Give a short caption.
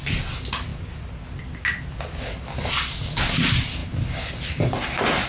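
Paper gift bag handled, giving a few soft, short rustles and crinkles.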